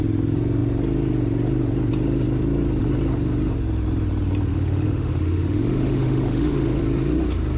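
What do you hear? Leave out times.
Off-road motorcycle engine running steadily as it climbs a loose, rocky track, its pitch rising and falling with the throttle, with tyres crunching over loose stone.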